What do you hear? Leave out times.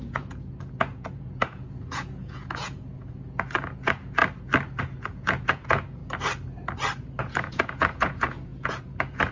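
Kitchen knife chopping and mincing garlic on a plastic cutting board.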